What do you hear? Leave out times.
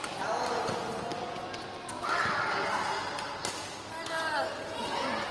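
Voices calling out in an echoing badminton hall during a rally, with occasional sharp hits of rackets on the shuttlecock.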